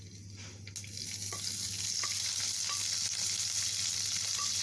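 Chopped onion, curry leaves, garlic, green chilli and ginger hitting hot coconut oil in a clay pot: sizzling starts suddenly about a second in and carries on steadily, with a few light scrapes and taps of a spatula stirring. A steady low hum runs underneath.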